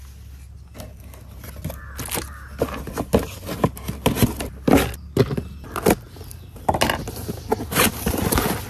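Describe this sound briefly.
Crumpled paper packing rustling and crinkling in a cardboard box as hands dig through it, with irregular scrapes and light knocks of cardboard.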